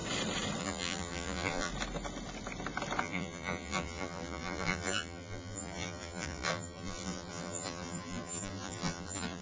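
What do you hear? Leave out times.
OO gauge model train, a small tank locomotive hauling coaches and vans, running along the track.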